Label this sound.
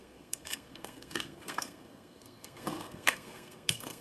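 circuit board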